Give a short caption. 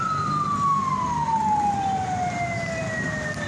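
A siren sounding over the low rumble of jammed traffic.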